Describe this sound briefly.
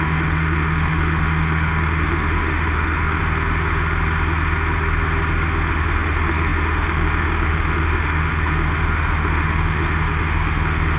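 Piston engine and propeller of a light single-engine aircraft running steadily in flight, heard from inside the cockpit.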